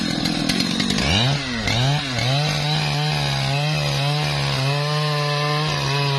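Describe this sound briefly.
Large Stihl two-stroke chainsaw running at high revs while cutting into the base of a thick rain-tree trunk.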